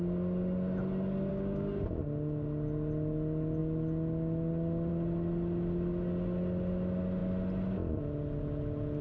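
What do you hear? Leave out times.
Renault Clio 4 RS's 1.6-litre turbocharged four-cylinder engine heard from inside the cabin under hard acceleration on track.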